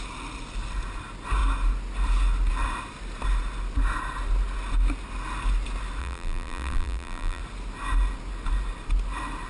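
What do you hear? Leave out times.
Snowmobile riding over snow and heather, heard muffled through a GoPro Hero2's sealed housing: a constant deep rumble with irregular knocks and rattles from the bumps.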